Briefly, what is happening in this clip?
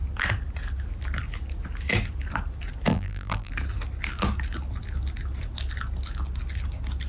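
A Shiba Inu chewing and crunching its food: a run of irregular small crunches and clicks.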